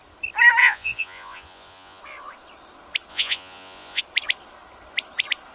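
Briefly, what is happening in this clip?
Quail calling.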